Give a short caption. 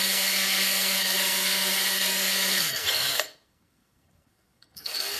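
DeWalt 18V cordless drill motor whining steadily as it bores a hole into a wooden dowel handle.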